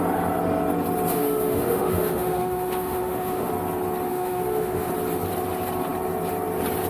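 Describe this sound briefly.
Energreen ILF S1500 self-propelled verge mower running while cutting: a steady diesel and hydraulic drone with several steady tones, driving the boom-mounted flail mowing head.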